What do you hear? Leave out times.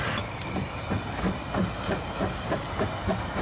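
Penrhyn Mainline Hunslet saddle-tank steam locomotive running past slowly.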